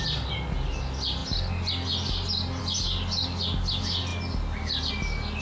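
Small birds chirping: a quick, uneven run of short high chirps, several a second, over a low steady hum.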